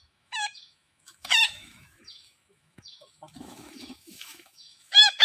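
Red-breasted parakeets giving short, harsh squawking calls: single calls about a second and one and a half seconds in, then a quick run of three loud calls near the end.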